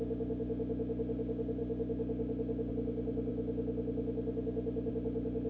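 Tuned 1000 hp Nissan GT-R R35's twin-turbo V6 idling through its exhaust after a cold start, a steady, even pulsing of about eight beats a second that holds unchanged.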